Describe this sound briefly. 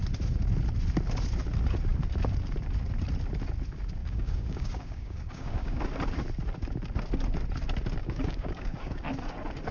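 YT Capra enduro mountain bike descending fast over rocks and leaf litter: tyres crunching on stones and the bike clattering with every hit, over a steady low wind rumble.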